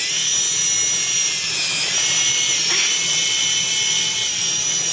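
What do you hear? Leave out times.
Electric fishing reel winding in line under the pull of a large hooked fish.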